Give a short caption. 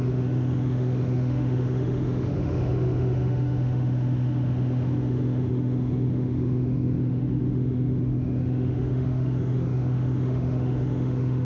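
Steen Skybolt biplane's piston engine and propeller running at a steady cruise setting, a constant drone heard from the open cockpit. A rush of air noise lies over the drone and thins out a few times.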